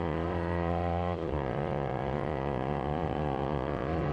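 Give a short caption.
Yamaha R15 V3's single-cylinder engine through an aftermarket Villan exhaust, under way and accelerating.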